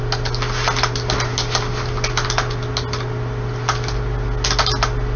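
Typing on a computer keyboard: irregular, fairly light keystrokes, with a quicker run of taps near the end.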